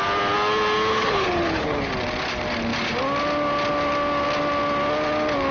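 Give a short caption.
Dwarf car's engine at racing speed, heard from the cockpit.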